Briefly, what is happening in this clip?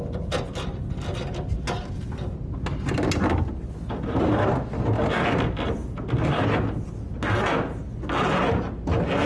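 Corrugated plastic dishwasher drain hose dragged through the hole in the cabinet wall.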